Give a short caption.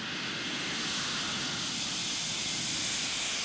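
Twin JetCat P120 model jet turbines of a large RC BAe 146 model at takeoff power.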